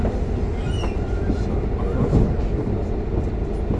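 Inside a moving double-decker bus: steady low engine and road noise, with a few light rattles.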